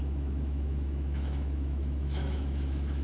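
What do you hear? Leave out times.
Truck's diesel engine idling steadily, heard from inside the cab as a constant low hum.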